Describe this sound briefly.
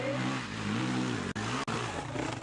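Dirt bike engine revving up and down, its pitch climbing and falling repeatedly.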